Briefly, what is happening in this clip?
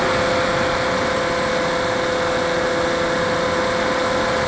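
Turnigy 2210 brushless outrunner motor spinning an Airscrew 6x4 propeller on an RC plane, a steady whine heard from a camera mounted on the plane.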